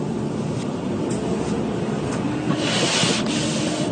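Steady road and engine noise heard from inside a moving car on a snowy road, with a brief hiss about three seconds in.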